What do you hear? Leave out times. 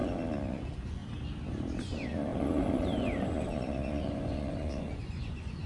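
Virginia opossum growling with its mouth open in a defensive threat display.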